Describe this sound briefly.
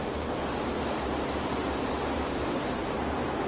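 Compressed-air paint spray gun hissing as blue metallic base coat is sprayed onto a plastic grille.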